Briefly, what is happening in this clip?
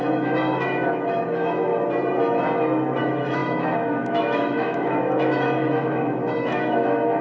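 Peal of the Onze-Lieve-Vrouwekerk's five historic swinging bronze bells (cast 1446–1689, tuned E-flat, B-flat, A, G, G-flat), ringing together with overlapping, unmetered strokes. The big bourdon is not ringing.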